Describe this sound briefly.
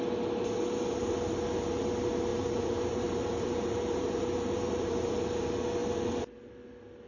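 Airbrush spraying paint onto a crankbait lure body through a comb stencil: a steady hiss over a low hum, the hiss pausing briefly a few times as the trigger is let off.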